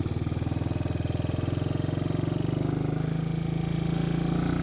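1958 Matchless G3 single-cylinder four-stroke engine running steadily at cruising speed, its exhaust a fast, even pulse of firing strokes.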